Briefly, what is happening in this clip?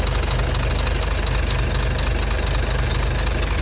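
Scania R truck's diesel engine idling steadily, heard close up at the engine.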